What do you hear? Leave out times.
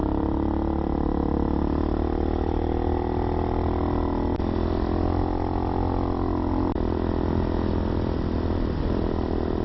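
RPS Hawk DLX 250's single-cylinder, air-cooled, fuel-injected four-stroke engine running under way, its note rising and falling with the throttle.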